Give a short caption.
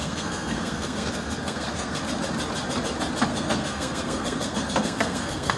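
Ride-on miniature railway train rolling along the track: a steady rumble of steel wheels on the rails.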